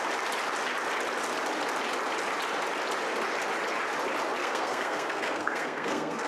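A church congregation applauding: dense, steady clapping from many hands that stops abruptly near the end.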